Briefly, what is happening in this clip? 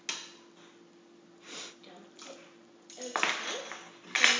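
Metal spoon knocking and scraping against the inside of a mixing bowl while stirring, in irregular clinks and taps.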